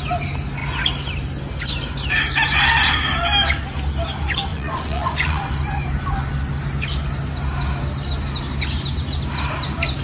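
A rooster crowing about two seconds in, over small birds chirping and a steady low rumble.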